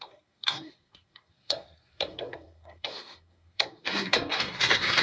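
Sharp plastic clicks and knocks as a boiler's three-way valve motor is twisted right and left to work it free of the valve body. Near the end comes a dense crackle lasting about a second and a half, over a faint low hum.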